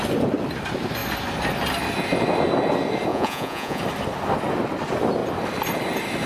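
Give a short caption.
A three-section low-floor articulated tram moving off and passing close by: its wheels rumble on the rails.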